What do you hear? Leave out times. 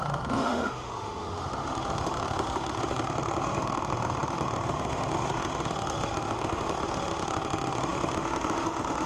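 Honda CR250R single-cylinder two-stroke dirt bike engine running under load on a trail ride.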